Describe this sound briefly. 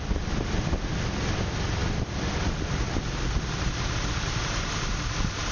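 A 1996 Mazda MPV's 3.0-litre V6 idling steadily, heard from the open engine bay.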